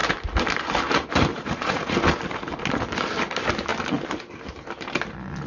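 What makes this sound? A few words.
newspaper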